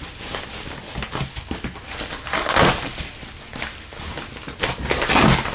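Plastic mailing bag crinkling and rustling as it is handled and unwrapped, with two louder rustles, one about three seconds in and one near the end.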